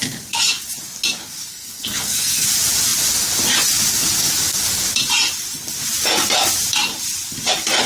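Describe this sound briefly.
Instant noodles with kale and bean sprouts stir-frying in a large wok: a steady sizzle, broken by quick scrapes and clinks as a metal spatula tosses the noodles against the pan.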